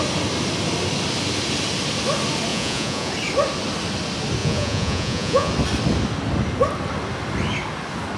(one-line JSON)
{"title": "Lisbon, Rua do Salvador - in front of cafe do electrico", "date": "2013-09-26 15:58:00", "description": "coming from a back street near cafe do electrico. dog barking, pet birds on balconies, old trams passing by. owner of the cafe, standing in front door talking to somebody inside of the place.", "latitude": "38.71", "longitude": "-9.13", "altitude": "60", "timezone": "Europe/Lisbon"}